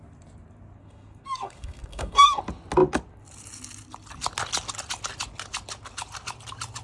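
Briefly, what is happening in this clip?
Herring gull pecking tuna out of a plastic tub, its bill knocking in quick sharp taps against the plastic.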